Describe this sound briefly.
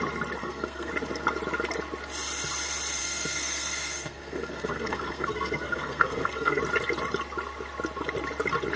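Scuba diver's regulator breathing underwater.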